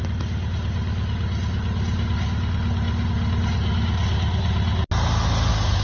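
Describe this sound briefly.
Farmall Cub tractor's four-cylinder flathead engine running steadily as it pulls cultivator plows down the corn rows, getting louder as the tractor comes close.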